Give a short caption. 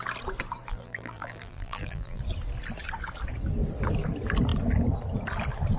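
Kayak paddling: the paddle blades dip in and out with repeated irregular splashes and drips.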